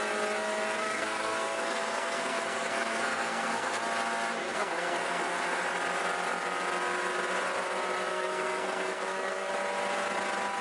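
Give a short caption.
Spec Miata's four-cylinder racing engine running hard, heard from inside the cockpit.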